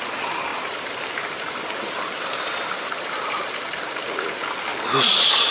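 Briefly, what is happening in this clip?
Steady running water of a stream.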